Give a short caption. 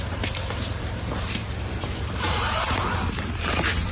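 Gas burner of an OVENart Nero pizza oven running on a low flame with a steady low rumble.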